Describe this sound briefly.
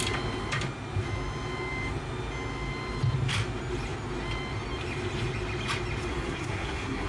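A handful of light clicks and taps as 3D-printed plastic telescope rings and metal rods are handled and fitted together, over a faint steady hum.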